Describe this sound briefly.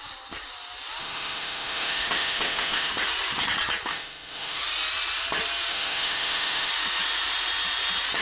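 Electric drill-driver running in short and long pulls, driving self-tapping screws into a shower cabin's frame profile.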